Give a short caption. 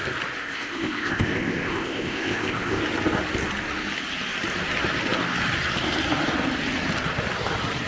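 Märklin H0 model train running on the layout: a steady whir and rattle of motor and wheels on the track.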